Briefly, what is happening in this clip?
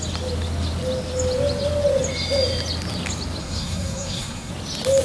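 Birds calling outdoors: a dove cooing in low, wavering phrases and small birds chirping high.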